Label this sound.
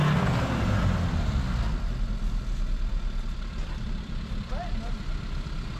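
car engine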